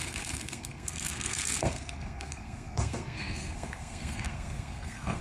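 Cat eating dry kibble from a ceramic bowl, with faint crunching and two sharp clicks about one and a half and two and a half seconds in.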